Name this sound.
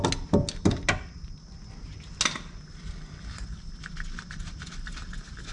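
plastic packaging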